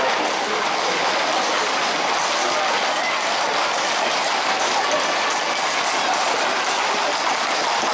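Hooves of a tight pack of Camargue horses and bulls clattering on a paved street at a run, a steady, continuous din, mixed with the shouts of people running alongside.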